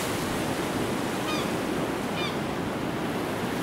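Steady outdoor wind noise rumbling across open grassland, with two faint short bird calls about a second and a half and two and a half seconds in.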